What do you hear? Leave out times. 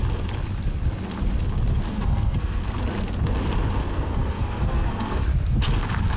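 Wind rushing over the microphone of a mountain biker's camera during a fast descent on a dirt trail, a constant rumble, with tyre noise on dirt and a few sharp knocks from the bike over bumps.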